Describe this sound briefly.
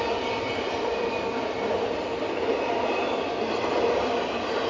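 Double-stack intermodal freight train passing close by: a steady, even noise of steel wheels rolling on the rails as the container well cars go past.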